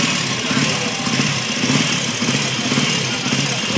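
Vintage motorcycle engine idling at low revs, with a slow, regular pulsing beat.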